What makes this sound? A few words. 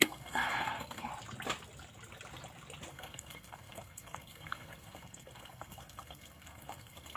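air rifle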